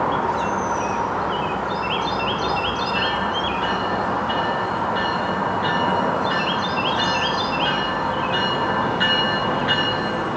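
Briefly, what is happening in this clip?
NJ Transit River Line Stadler GTW diesel light-rail railcars running with a steady engine drone, with birds chirping.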